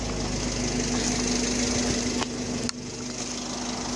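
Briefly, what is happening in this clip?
Car engine idling steadily, heard close to the tailpipe.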